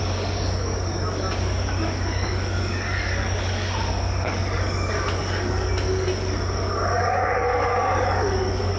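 Yucatán black howler monkeys calling, with a low, drawn-out swell of roaring about seven seconds in and a fainter one near the middle. A steady high-pitched insect drone runs underneath.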